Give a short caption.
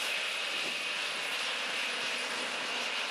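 John Deere 9R-series four-wheel-drive tractor working under load, pulling a Great Plains Turbo-Chisel chisel plow through the soil, its engine running steadily with a high whine.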